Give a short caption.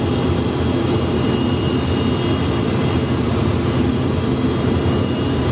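Steady turbine noise from an Antonov An-124-100 standing on the ground as its nose visor rises: a high whine over a constant low rumble.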